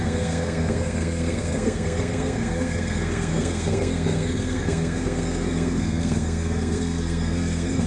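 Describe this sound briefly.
1999 Arctic Cat Tigershark TSL 770 jet ski's two-stroke engine running on a test, idling steadily.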